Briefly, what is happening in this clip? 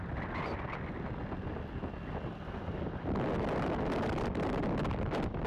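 Motorcycle riding at speed.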